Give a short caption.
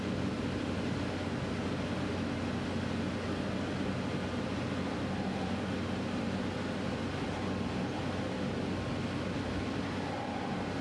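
Sanriku Railway diesel railcar running steadily, a continuous low engine drone mixed with wheel and rail rumble, heard from inside the car.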